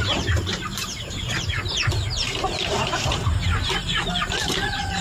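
A flock of chickens clucking softly while feeding on scattered grain: many short, quick calls, with a longer held call near the end.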